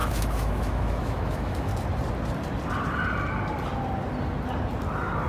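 Two short, high-pitched animal calls, about two seconds apart, over a steady low rumble.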